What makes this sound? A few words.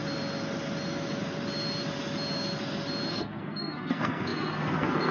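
sunroof blind motor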